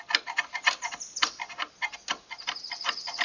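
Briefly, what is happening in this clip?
A screwdriver scraping hardened pine sap off a thickness planer's cutterhead blades.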